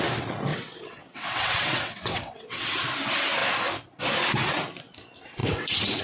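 Black plastic wrap around a cardboard parcel crinkling and rustling as hands handle it, in several bursts of about a second with short gaps between, with a soft knock about four and a half seconds in.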